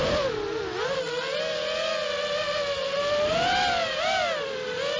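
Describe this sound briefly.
Whine of a 250-size FPV racing quadcopter's RCX 2206 2250 KV brushless motors spinning 5-inch three-blade props, heard from its onboard camera. The pitch rises and falls over and over with the throttle.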